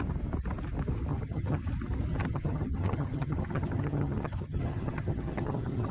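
Wind buffeting the microphone of a moving motorcycle, over the low steady hum of its engine.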